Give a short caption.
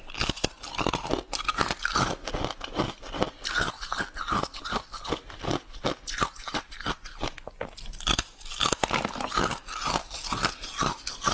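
Ice being bitten and chewed close to the microphone: a dense, continuous run of crunches.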